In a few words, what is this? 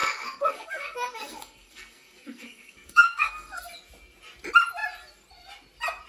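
dog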